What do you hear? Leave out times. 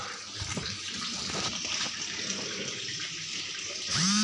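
Water running and splashing onto a concrete cattle-shed floor.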